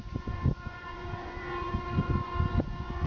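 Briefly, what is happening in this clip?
WAP7 electric locomotive's multi-tone horn sounding three long blasts as it approaches at about 100 km/h. The last blast drops in pitch as the locomotive passes.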